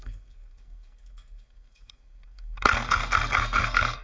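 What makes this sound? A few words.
airsoft gun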